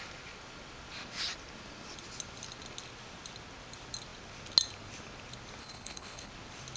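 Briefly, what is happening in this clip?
Small metal ID tag on a cat's collar clinking.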